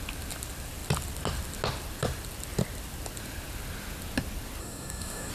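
Six sharp clicks or knocks over a low steady background: four quick ones about a second in, then two more spaced out.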